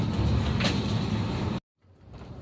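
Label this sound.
footsteps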